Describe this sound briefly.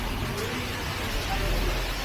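Walking-through ambience of a busy station concourse: scattered voices of passers-by over a steady hiss and a low rumble.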